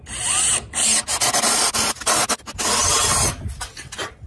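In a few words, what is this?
power drill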